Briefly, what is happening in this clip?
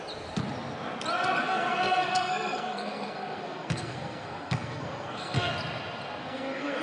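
A basketball bouncing a few times on a hardwood court, each bounce a sharp thud over the hall's steady background noise, with faint voices around it.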